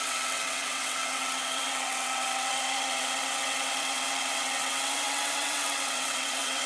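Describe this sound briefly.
1970 Iona R-19 hand mixer running on its high speed with the beaters spinning free, unloaded: a steady motor hum and whir that wavers slightly in pitch a couple of times.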